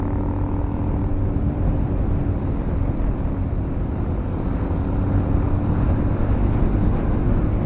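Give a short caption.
2013 Honda Beat scooter cruising at a steady 60 to 80 km/h.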